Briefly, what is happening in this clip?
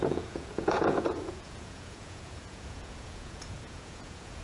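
Light clicks and taps of small metal and plastic Mikuni carburetor parts being handled and fitted together by hand.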